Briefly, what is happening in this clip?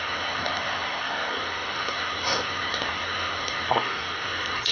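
A few faint computer mouse clicks, scattered and sharp, over a low steady hiss of room noise.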